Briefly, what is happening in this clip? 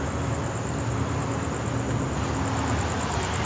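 Outdoor night ambience: a steady low hum of distant traffic under a thin, steady high insect trill.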